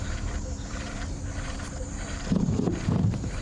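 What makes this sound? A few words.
trolling motor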